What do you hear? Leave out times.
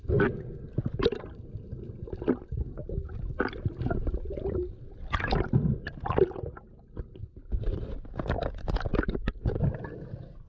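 Water sloshing and gurgling around a diver's camera, muffled.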